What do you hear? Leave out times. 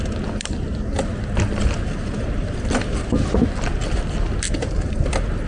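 A bicycle ride: a steady low rumble of tyres and wind on the microphone, with scattered small clicks and rattles from the bike.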